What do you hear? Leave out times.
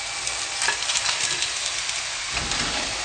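Hot oil sizzling and crackling in a frying pan around breadcrumb-coated chicken meat rolls as they finish frying.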